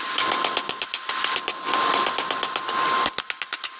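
Hand hammer forging a hot bar of 5160 high-carbon steel on a railroad-track anvil: quick, even blows, about six a second, with short pauses, as the tip of a knife blade is drawn out.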